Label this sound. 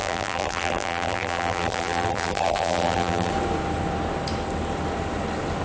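crowd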